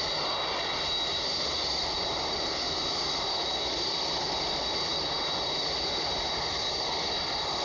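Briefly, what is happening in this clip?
Boeing 787-8 Dreamliner's Rolls-Royce Trent 1000 turbofans running at taxi power.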